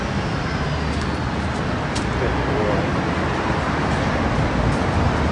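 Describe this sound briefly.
Steady street traffic noise.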